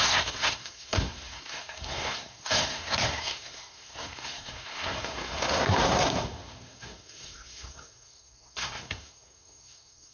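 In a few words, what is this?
knocks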